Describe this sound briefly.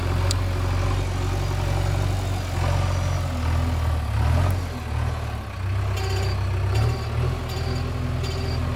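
JCB 3DX Eco backhoe loader's diesel engine running, its revs rising and falling as the machine works, with one sharp clank a little past the two-thirds mark.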